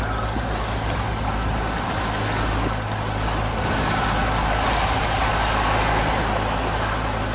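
Boat's engine running steadily underway: a constant low drone under an even rush of wind and water.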